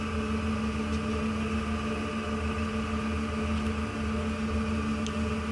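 Steady drone of a ship's machinery, with a low hum and several steady tones that do not change, and one faint click about five seconds in.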